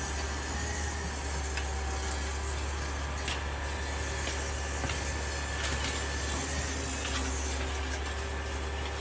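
Fire engine pump running steadily with water hissing from the hoses, loud and unbroken, with a few short knocks.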